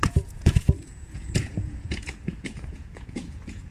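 A few loud knocks as a phone is set down on concrete, then footsteps walking away up concrete steps, about three a second and fading.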